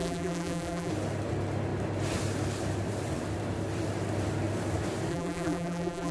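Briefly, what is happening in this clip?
Kitchen fan running with a steady hum and rush of air, over the sizzle of a ground spice paste frying in oil.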